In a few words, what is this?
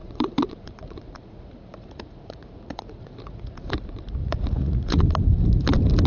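handling noise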